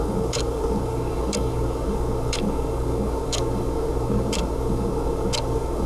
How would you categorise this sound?
Sound effects > Objects / House appliances